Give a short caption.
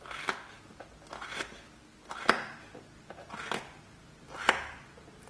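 Tiny knife cutting a chili pepper on a miniature wooden cutting board.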